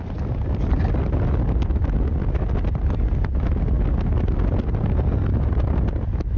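Wind buffeting the microphone at the open window of a moving car, over a steady low road rumble. It builds up over the first second.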